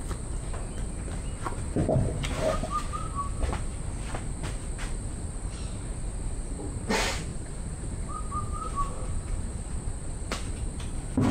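A bird gives a short call of three or four quick chirps, three times over, against a steady high hiss. There are two short knocks, one about one and a half seconds in and a sharper one near the end.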